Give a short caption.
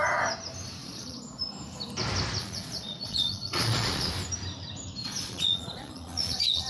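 Birds calling.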